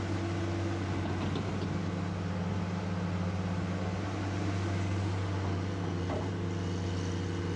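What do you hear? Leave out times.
Caterpillar 336D L ME hydraulic excavator's diesel engine running steadily with a deep, even drone as the machine works, swinging and moving its boom.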